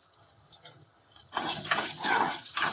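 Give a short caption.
Onions, curry leaves and dried chillies sizzling in oil in a metal kadai.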